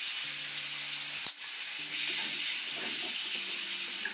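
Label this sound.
frying pan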